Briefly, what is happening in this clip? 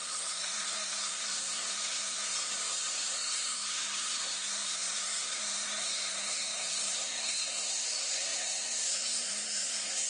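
Twin tail-mounted Rolls-Royce AE 3007 turbofans of an Embraer EMB-135BJ Legacy business jet whining steadily as it taxis away.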